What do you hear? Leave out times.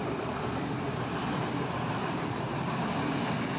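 Two coupled DB Class 430 electric multiple units passing at speed.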